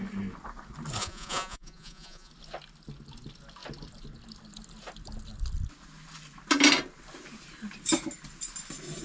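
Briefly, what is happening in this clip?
Wood fire crackling with irregular pops and clicks over a faint steady hiss.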